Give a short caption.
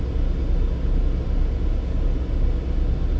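Steady low rumble of a car heard from inside the cabin: engine and body noise, with no change through the stretch.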